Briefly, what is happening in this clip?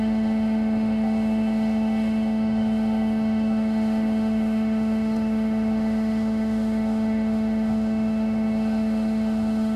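Aircraft turbine running at a steady idle: a constant loud hum with evenly spaced overtones over a rush of air noise, holding one pitch throughout.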